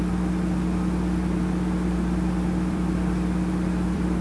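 Steady low hum with two constant tones and a faint hiss, unchanging throughout; no knocks or footfalls.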